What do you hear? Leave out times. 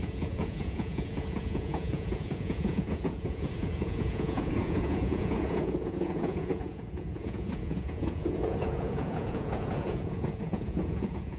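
Passenger train running at speed, heard from the rear of the last coach: a steady, loud rumble and clatter of steel wheels on the rails.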